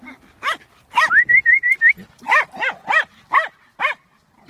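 Small dog's high-pitched barking: a quick string of sharp yaps, with a rising, wavering whine about a second in.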